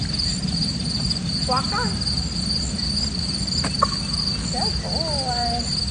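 Insects trilling steadily in a high, even pulse over a low steady rumble. A few brief soft gliding voiced sounds come around two seconds in and again near the end, with a single click about four seconds in.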